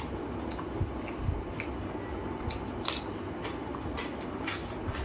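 Close-up eating sounds of a person chewing with the mouth open, with wet smacks and clicks at irregular intervals, and fingers squishing through curry and tearing roti.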